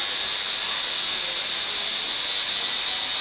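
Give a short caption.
Tattoo machine buzzing steadily as its needle works into the skin, a constant high buzz with no breaks.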